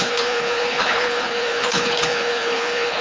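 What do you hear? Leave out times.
Computer keyboard being typed on.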